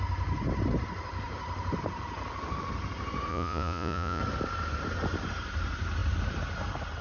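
Motorcycle riding along a road, heard from the rider's seat: a steady low engine rumble with wind buffeting the microphone. A thin whine runs through it and rises slightly in pitch about halfway through.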